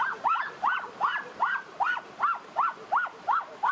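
Excited high-pitched whooping from a boy: a quick, even run of short rising-and-falling yelps, about three or four a second.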